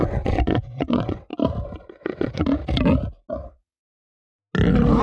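Domestic pig grunting in a quick run of short, choppy grunts for a little over three seconds, then after a short pause one drawn-out pitched call lasting about a second near the end.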